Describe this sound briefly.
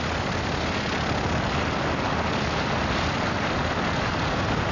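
Piston engines and propellers of vintage biplanes taxiing past, a steady low engine drone.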